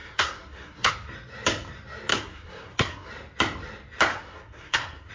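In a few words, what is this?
hammer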